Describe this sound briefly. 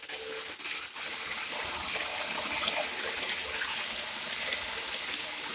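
N-gauge model train running on its track.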